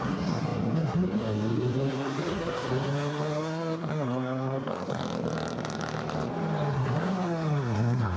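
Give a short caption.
Rally cars accelerating hard out of a tight hairpin one after another, engines revving up and dropping back repeatedly through gear changes, with tyre squeal and scrabbling.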